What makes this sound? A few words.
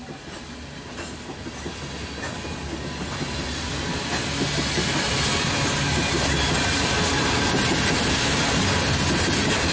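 freight train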